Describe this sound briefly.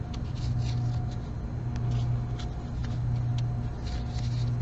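Crochet hook working yarn: soft, irregular scratchy clicks and rustles of the hook and yarn as stitches are made, over a steady low hum.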